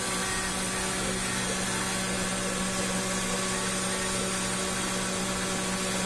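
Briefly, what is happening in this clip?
Belt-driven spindle of a Taig CNC micro-mill running steadily at about 10,200 RPM during a fine engraving pass in wax, a steady hum with several fixed tones, over an even hiss from compressed air blowing on the workpiece.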